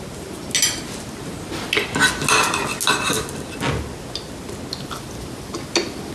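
Knife and fork cutting grilled chicken on a dinner plate: faint, scattered scrapes and clinks of the cutlery against the plate.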